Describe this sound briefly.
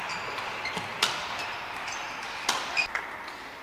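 Badminton rackets striking a shuttlecock.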